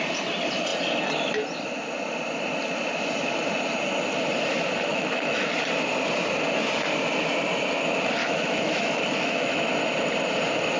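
Steady hiss of a Cadac Safari Chef gas camp cooker's burner running, with the lid off the pan. There is one sharp clack about one and a half seconds in and a few faint taps of a metal spatula on the pan later on.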